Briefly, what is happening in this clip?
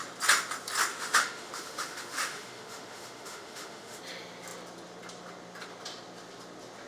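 Steady low machine hum.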